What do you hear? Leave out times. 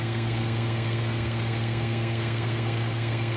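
Cessna 172's piston engine and propeller droning steadily in flight, heard inside the cabin: an unchanging low hum with a constant hiss over it.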